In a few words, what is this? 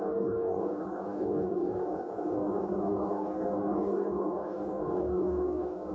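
gong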